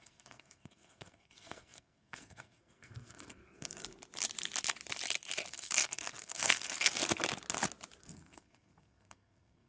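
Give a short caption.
Foil trading-card pack wrappers being torn open and crinkled, in two long crackling bouts.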